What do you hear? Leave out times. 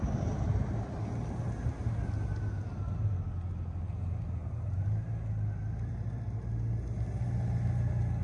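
2021 Honda Gold Wing's 1833 cc flat-six engine running at low speed as the DCT motorcycle circles through slow, tight turns.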